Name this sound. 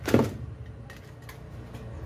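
rumble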